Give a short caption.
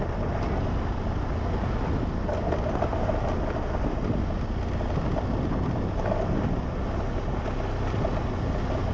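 A vehicle driving along a dirt track: steady engine and road noise, with wind on the microphone.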